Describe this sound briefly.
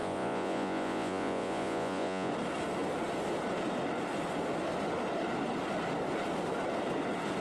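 Hankyu electric commuter trains passing close by, wheels clattering over the rail joints.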